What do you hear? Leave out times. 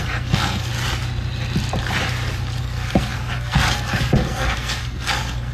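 A gloved hand kneading and squeezing rough bread dough in a plastic bowl: squishing and plastic rustling, with scattered sharp knocks of the bowl and hand.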